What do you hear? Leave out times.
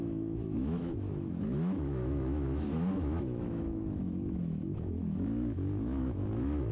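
Racing quad's (ATV's) engine revving hard under load, its pitch rising and falling over and over as the rider accelerates, backs off and shifts along a dirt track.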